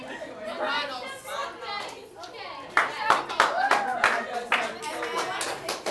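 Many students talking at once in a classroom. About halfway through comes a run of about seven sharp claps, louder than the voices.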